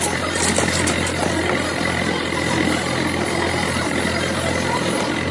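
A steady low mechanical hum, like an engine or machine running, with a couple of faint clicks about a second and one and a half seconds in.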